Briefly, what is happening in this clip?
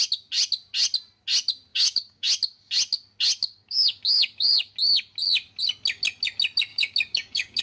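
Long-tailed shrike (cendet) singing.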